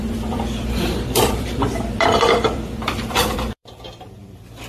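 Metal clatter of a frying pan and cooking utensils on a gas range: a few sharp knocks and a short rattle over a steady low kitchen hum. The sound drops off abruptly about three quarters of the way through.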